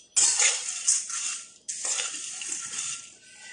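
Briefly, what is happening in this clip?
Flat metal spatula scraping through crisp corn flakes in a metal kadai as they are dry-roasted.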